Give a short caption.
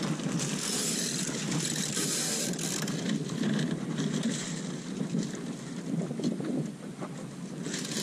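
Snipe sailing dinghy under way: water washing and lapping along the hull.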